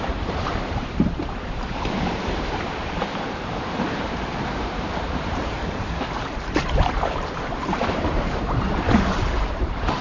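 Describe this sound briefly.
Sea water lapping and splashing against a kayak as it is paddled along.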